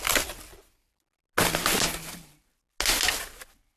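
Plastic packaging crinkling and crackling as an office chair's parts are handled, in three short bursts.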